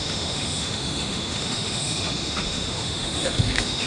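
A steady, high-pitched chorus of insects, with a few faint ticks scattered through it.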